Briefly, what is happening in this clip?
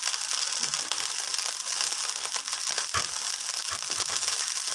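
Oil heating in a wok over a gas flame.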